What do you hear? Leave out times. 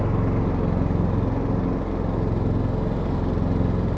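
STIHL RT 5097 ride-on mower running steadily as it drives across grass. Its engine note swells and eases a little over and over as the load changes.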